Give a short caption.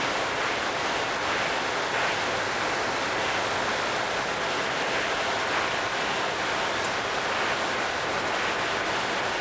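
Steady rushing noise inside a Boeing 747 cruising at 33,000 feet: air rushing over the airframe together with the engines' hum, even and unbroken throughout.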